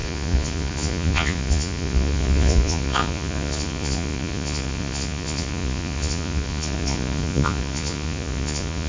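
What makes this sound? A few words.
mouse clicks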